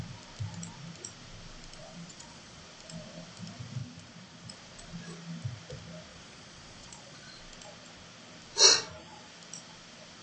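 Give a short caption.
Computer mouse clicks over quiet room tone.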